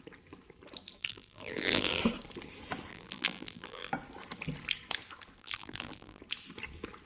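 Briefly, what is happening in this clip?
People eating soy-sauce-marinated crab with rice.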